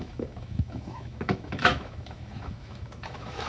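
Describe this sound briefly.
A few soft, scattered knocks and rustles over a faint low hum.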